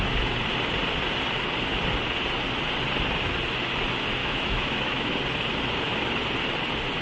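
Steady, even hiss of background noise with no distinct events: the noise floor of a laptop or headset microphone recording a quiet room.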